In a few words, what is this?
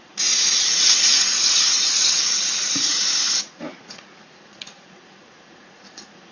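spray can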